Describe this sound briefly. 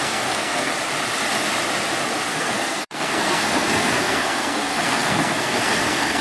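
Running water, a stream or waterfall, rushing steadily.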